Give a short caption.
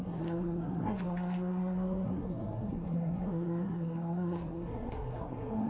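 Opel Astra GSi rally car's four-cylinder engine heard from inside the cabin, driven hard on a stage. The revs climb and drop repeatedly as the driver works through the gears, over steady road noise and occasional sharp knocks.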